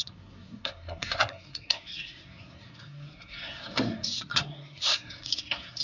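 Screwdriver working screws out of a gas fryer's sheet-steel front panel: scattered small metal clicks and a few short scrapes.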